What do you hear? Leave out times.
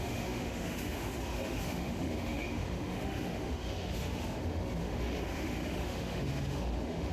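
An empty freight train's open-top gondola wagons rolling past close by: a steady rumble of steel wheels on the rails, with scattered clicks as the wheels cross the rail joints.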